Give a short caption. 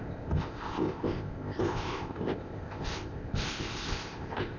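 A baby's hands patting, pressing and rubbing on a cardboard box: light taps and a few sharper knocks on the cardboard.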